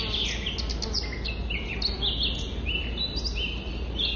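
Outdoor nature ambience of small birds chirping, many short chirps a second overlapping one another, over a faint steady low hum.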